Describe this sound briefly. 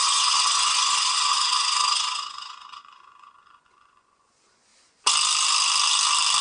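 Pearl vibraslap with aluminium side plates.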